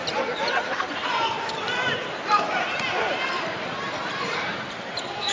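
Basketball bouncing on a hardwood court during live play, heard as scattered short knocks, with indistinct voices in the gym behind.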